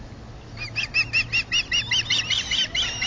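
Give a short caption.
Ospreys calling.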